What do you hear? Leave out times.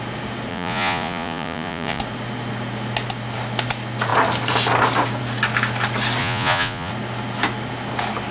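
Clicks of Amiga keyboard keys and mouse buttons, scattered.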